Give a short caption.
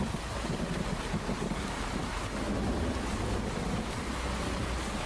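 Steady heavy rain, a dense hiss, with a low rumble underneath.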